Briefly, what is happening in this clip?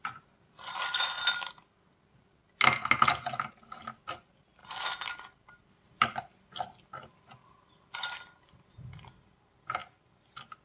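Roasted mixed nuts clinking and rattling as they are taken by the handful from a bowl and dropped into baked tart shells.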